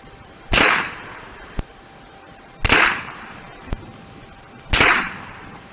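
Savage 110 bolt-action rifle in .223 Remington firing three shots, about two seconds apart, each a sharp crack with a short echoing tail.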